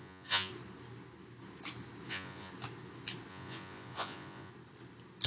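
Tarot cards handled by hand: quiet sliding and shuffling of the deck with a few sharp card snaps, the loudest just under half a second in and two more near the end.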